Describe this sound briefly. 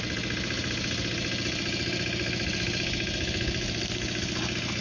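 An engine running steadily at an even pitch.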